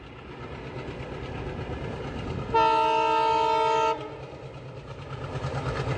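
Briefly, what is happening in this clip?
Indian Railways diesel locomotive horn.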